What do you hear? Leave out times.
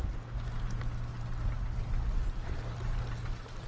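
Wind buffeting the microphone with a heavy low rumble, over small waves splashing and lapping against granite seawall rocks, and a steady low hum underneath.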